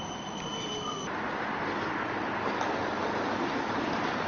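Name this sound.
tram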